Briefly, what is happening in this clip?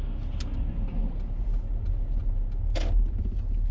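Road and engine noise inside a moving car's cabin.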